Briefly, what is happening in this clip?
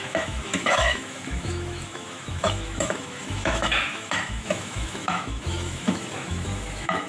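A slotted spatula stirring chicken pieces through cream in a non-stick frying pan, with many irregular scrapes and knocks against the pan. The cream sizzles underneath.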